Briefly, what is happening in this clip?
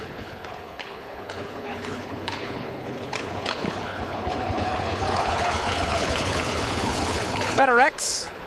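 Ice hockey arena game sound.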